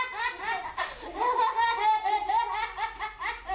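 Several people laughing hard together, loud and high-pitched, in quick repeated bursts.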